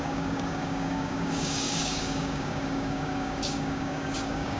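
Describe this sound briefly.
Steady hum of knitting-mill machinery, with several short hisses.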